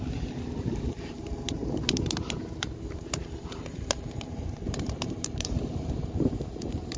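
Wood fire crackling, with irregular sharp pops that come in clusters, over a steady low rumble.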